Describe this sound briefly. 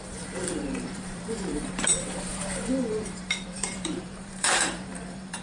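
Metal spoons clinking and scraping against ceramic bowls and a plate as food is served, a handful of sharp clinks.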